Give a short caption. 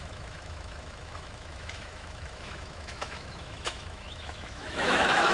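A car engine idling with a low steady rumble.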